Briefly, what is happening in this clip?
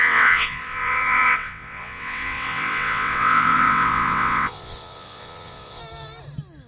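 Ski-Doo 600 H.O. two-stroke snowmobile engine running at high revs under load in deep powder, its pitch wavering.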